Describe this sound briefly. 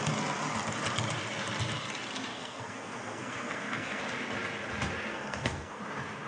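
Model railway locomotive running along the layout's track: the motor whirs and the wheels rattle and click over the rail joints.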